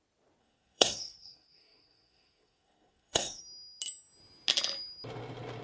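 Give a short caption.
Hammer striking a center punch on small steel plates resting on an anvil.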